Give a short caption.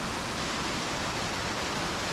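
Waterfall cascade.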